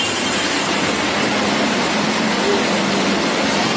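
Steady vehicle running noise: an even rush across the whole range with a faint low hum underneath.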